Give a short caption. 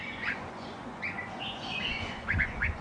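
Red-whiskered bulbuls chirping: short, high chirps scattered through.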